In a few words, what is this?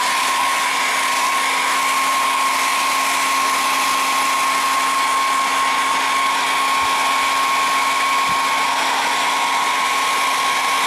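hair dryer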